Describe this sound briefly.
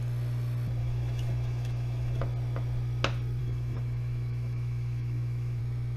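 A few light clicks and ticks as a plastic ISA slot connector is wiggled loose from a motherboard after its corroded solder joints are heated.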